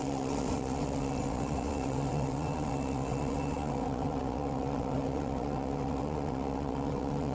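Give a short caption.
Inside a 2010 30-foot Gillig BRT transit bus: the bus's engine and drivetrain run with a steady low drone as it drives slowly.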